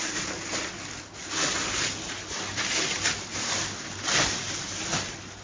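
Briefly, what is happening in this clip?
Thin plastic bags rustling and crinkling in repeated handfuls as naan flatbreads are packed into them.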